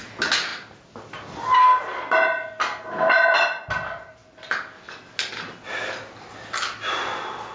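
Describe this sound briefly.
A man strains, groaning and breathing out hard, while forcing a padded steel horseshoe into a braced bend.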